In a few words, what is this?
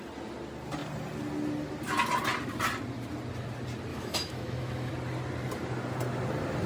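machine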